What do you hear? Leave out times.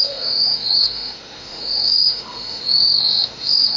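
Night insects, crickets by their sound, chirping in a steady, pulsing high chorus.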